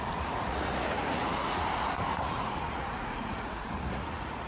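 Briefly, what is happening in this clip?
Road traffic on a bridge.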